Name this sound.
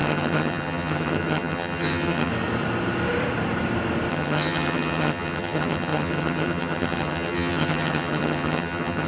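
bell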